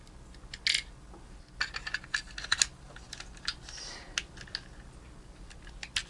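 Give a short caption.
Hard plastic parts of a TOMY FlipBot toy robot clicking and tapping as they are handled and fitted together, in an irregular run of small clicks.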